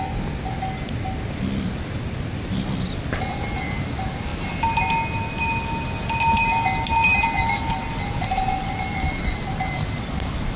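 Bells on a yak herd ringing and clanking faintly, several bells at slightly different pitches, busier from a few seconds in. One sharp click near the end.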